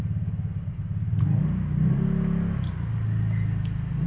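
A low, steady engine hum that swells and grows louder for about a second and a half partway through, with a few faint clicks over it.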